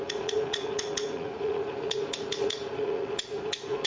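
Steel screwdriver shaft striking a knife's brass guard to knock it down the tang: about ten sharp metallic taps in three short runs. The guard is having a hard time coming off.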